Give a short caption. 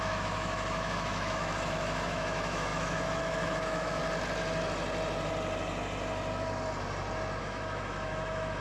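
Massey Ferguson 385 tractor's diesel engine running steadily while it pulls a laser land leveler bucket across the field, a deep hum with a steady whine over it.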